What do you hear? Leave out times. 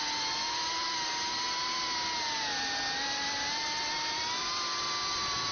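FPV quadcopter's brushless motors whining steadily in flight.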